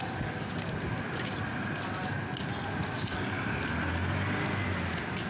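Night city street ambience heard while walking: a steady wash of traffic and street noise with scattered small clicks, and a low rumble that swells briefly about three and a half seconds in.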